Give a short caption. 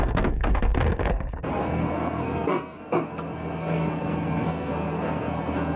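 Skis and ski poles clattering and knocking on asphalt as a rider on a hoverboard loses balance and falls, with a low rumble under the knocks. After a cut, steady engine and road noise inside a bus cab, with two short knocks.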